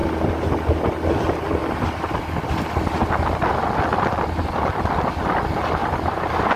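Boat motor running with a steady low hum, under wind noise on the microphone.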